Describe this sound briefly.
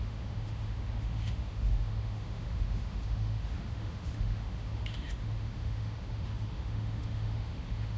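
Steady low rumble of distant road traffic, with a few faint camera shutter clicks scattered through.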